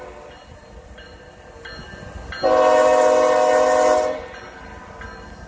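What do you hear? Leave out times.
GE Evolution-series (GEVO) diesel locomotive's air horn sounding the grade-crossing signal, long, long, short, long: the warning for a road crossing ahead. After the last blast the locomotives' low rumble grows louder as the train approaches.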